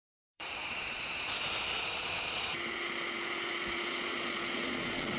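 A power tool motor running steadily, a high whine over a rushing hiss, its note shifting about one and a half seconds in and stopping near the end. A sharp hammer strike on wood follows at the very end.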